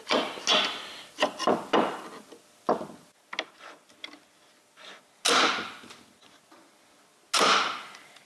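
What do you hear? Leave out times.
Hand pop-rivet tool riveting stainless steel trim: a run of small clicks and knocks.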